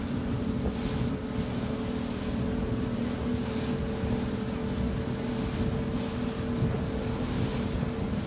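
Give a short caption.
Pilot boat's engine running under way, with wind buffeting the microphone and water rushing past the hull.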